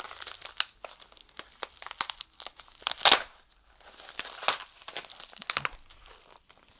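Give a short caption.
Tape and wrapping being peeled and torn off a taped package holding a soundtrack CD.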